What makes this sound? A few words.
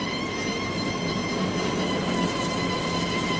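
shunting locomotive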